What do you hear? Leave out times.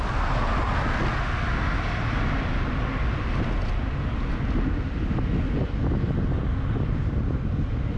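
Wind buffeting the microphone of a handlebar-mounted GoPro on a moving bicycle, a steady heavy rumble.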